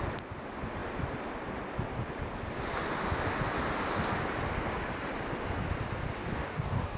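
Ocean surf breaking and washing in, with a wave swelling into a louder wash about two seconds in that fades over the next few seconds. Gusts of wind buffet the microphone underneath.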